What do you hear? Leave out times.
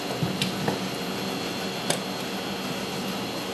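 Light clicks and knocks of hard plastic washing-machine agitator parts being handled and turned as the auger and cam unit are lined up.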